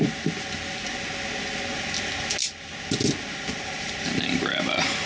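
Small hand tools and wire handled on a bench mat: a few light clicks and knocks, with one sharp snip a little after two seconds in as a wire is cut with small diagonal cutters.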